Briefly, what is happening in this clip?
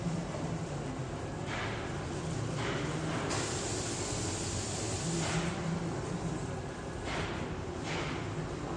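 Handle-It MR3000 mobile robot stretch wrapper running its automatic wrap cycle, its motors humming steadily as it drives around a pallet.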